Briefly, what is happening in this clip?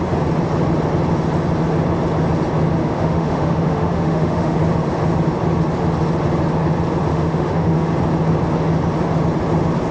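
Boat engine running steadily, heard from on board: a constant low hum over a wash of water and motion noise.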